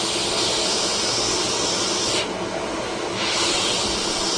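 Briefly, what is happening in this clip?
Hot-air rework station blowing a steady hiss while a small diode is reflowed off or onto an iPhone logic board.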